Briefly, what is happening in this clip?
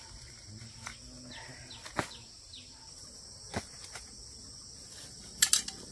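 A machete chopping through the base of giant bamboo shoots: irregular sharp chops and cracks, a few at a time, with dry bamboo leaves and sheaths rustling. Insects keep up a steady high buzz in the background.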